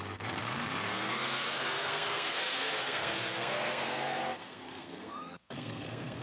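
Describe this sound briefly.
Off-road Jeep engines: one idles.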